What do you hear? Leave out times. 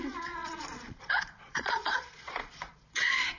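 A person laughing in short, breathy bursts, with brief gaps between them.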